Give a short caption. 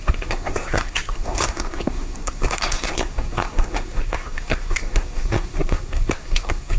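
Close-miked biting and chewing of a green-skinned, yellow-fleshed fruit: many sharp crunching bites and chews coming in quick, irregular runs.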